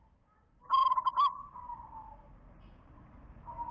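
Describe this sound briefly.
Zebra dove (perkutut) cooing: five loud, short staccato phrases at irregular intervals, with softer cooing between them.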